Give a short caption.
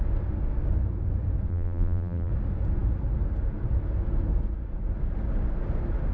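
Car driving at highway speed: steady low engine and tyre rumble.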